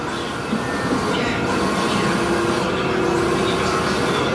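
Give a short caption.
Mimaki CJV30 wide-format eco-solvent inkjet printer printing a banner.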